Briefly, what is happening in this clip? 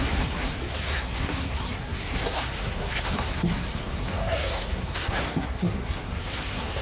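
Wooden hand paddles dipping and splashing in the canal water at irregular strokes, with water sloshing around the small rowboats and wind rumbling on the microphone.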